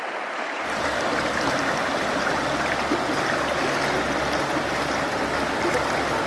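Steady rush of a wide, shallow river flowing over rocks, starting about half a second in.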